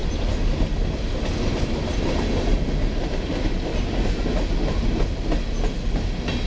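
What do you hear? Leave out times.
A long freight train of open-top coal hopper cars rolling past close by: the steady, loud rumble and clatter of steel wheels on the rails.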